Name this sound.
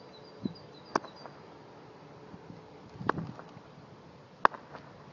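knock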